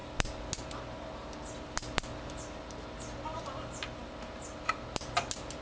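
Metal hand-tool clicks and clanks on the valve gear of an OM501 diesel's open cylinder head as a wrench is worked on it. A sharp clank about half a second in is the loudest, two more follow about a second later, and a quick run of clicks comes near the end.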